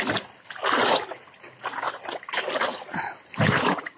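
Wading steps through floodwater: a splash and slosh with each stride, about one a second, the heaviest near the end.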